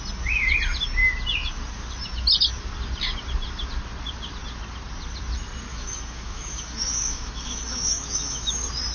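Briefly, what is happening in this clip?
Bantam chicks peeping faintly.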